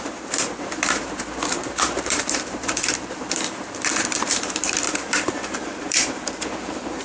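Plastic blister and cardboard card of a Hot Wheels package being handled and opened, giving an irregular run of sharp clicks and crackles.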